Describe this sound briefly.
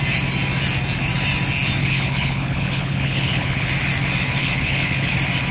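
A moored ferry's diesel engines running at the quay: a steady low drone with an even hiss above it.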